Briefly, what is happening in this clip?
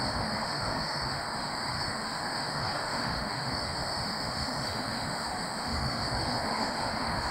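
Insects chirping in the grass: a steady high trill.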